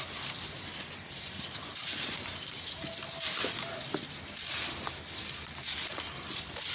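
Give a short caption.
Hands crushing and crumbling dry, molded chunks of grey powder in a plastic bucket: a run of crisp crunches and crumbling.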